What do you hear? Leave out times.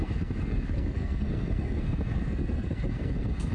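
A loud, steady, low rumbling noise like a running fan, with a couple of faint short clicks.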